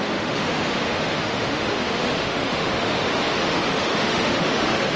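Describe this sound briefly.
Ocean surf breaking on a beach.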